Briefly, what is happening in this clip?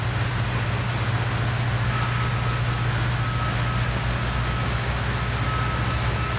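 A passenger train creeping coach-first toward a road crossing, heard as a steady low drone with a faint hiss.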